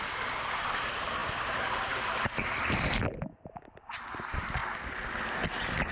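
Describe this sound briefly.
Pool water splashing and sloshing close to the camera.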